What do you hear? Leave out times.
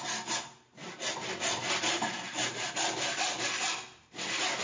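Hand saw cutting in quick back-and-forth strokes.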